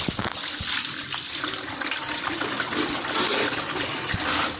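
Water pouring from a metal pot and splashing into a plastic basin holding cut fish pieces. It starts suddenly with a few knocks and then runs on as a steady splashing stream.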